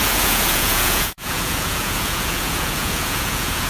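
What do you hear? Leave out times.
Fountain water cascading down tiled steps and splashing into a pool, with jets bubbling up from the surface: a steady rush of falling water.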